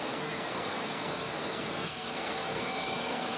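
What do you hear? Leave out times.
Steady hiss and hum of stopped electric trains at a station platform, with a faint steady whine.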